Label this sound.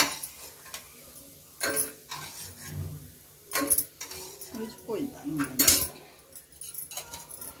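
spatula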